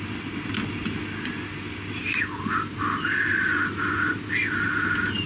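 A person whistling a tune from about two and a half seconds in, in short held notes that step and bend in pitch. Before it, a couple of small clicks of a metal pick against the microphone's plastic housing, the sharper one about two seconds in.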